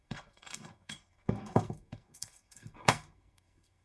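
Craft supplies being handled on a desktop: a few short knocks and rustles, the sharpest about three seconds in.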